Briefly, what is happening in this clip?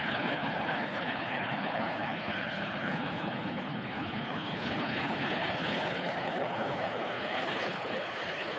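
F-35B Lightning II jet engine noise.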